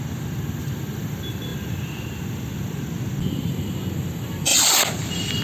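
A Diwali rocket bomb bursting high up: one short, loud bang about four and a half seconds in, over a faint steady background.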